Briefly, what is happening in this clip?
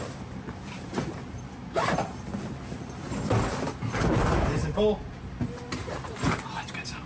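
Rummaging through bags of shoes and clutter: fabric and plastic rustling and scattered knocks.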